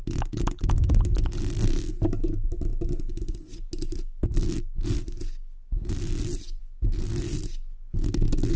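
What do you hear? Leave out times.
Long acrylic fingernails scratching and rubbing directly on the bare metal mesh grille of a Blue Yeti microphone. It is a dense, continuous scratchy rumble with a heavy low end, broken by a few short silences where the hands lift off.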